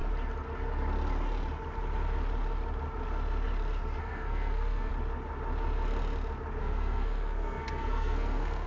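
Boat engine running steadily with a deep rumble and a steady hum, its level swelling and dipping about once a second.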